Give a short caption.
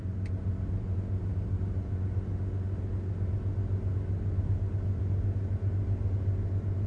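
A car running on the road.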